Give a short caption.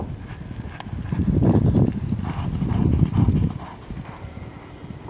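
Racehorse galloping on a dirt track.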